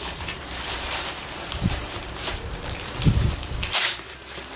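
Plastic packaging rustling and crinkling as a parcel is handled and opened, with two soft thuds partway through and a sharper crackle near the end.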